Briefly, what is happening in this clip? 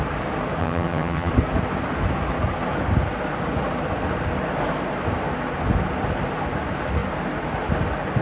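Steady rushing background noise with an uneven low rumble, air buffeting the microphone, and a few faint ticks; no speech.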